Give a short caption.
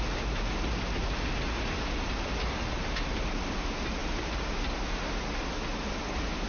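Steam-hauled train crossing a steel girder deck bridge, heard as a steady rushing noise over a low rumble.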